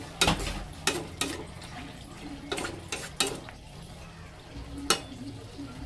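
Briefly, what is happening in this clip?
A metal spatula stirring chicken stew in a stainless steel pot, clinking and scraping against the sides at irregular moments.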